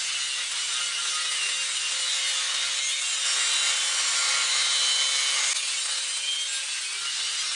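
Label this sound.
angle grinder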